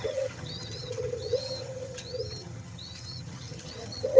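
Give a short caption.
Barbary doves cooing.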